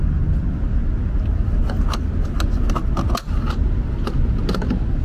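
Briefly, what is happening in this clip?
A car's fuel door being opened and its screw-on gas cap twisted off.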